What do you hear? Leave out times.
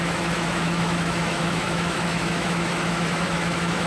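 New York City subway R211A train standing at a station platform, its onboard equipment giving a steady low hum over a constant rushing noise.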